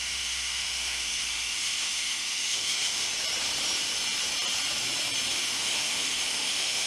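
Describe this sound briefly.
The two small geared DC drive motors of a tracked robot chassis run with a steady high whine and hiss while it drives.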